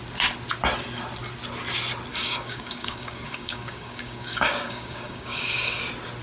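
Close-up chewing of a mouthful of instant noodles, with a few sharp clicks of a metal fork against the glass bowl about half a second to half a second in as more noodles are lifted out. A short hiss comes near the end.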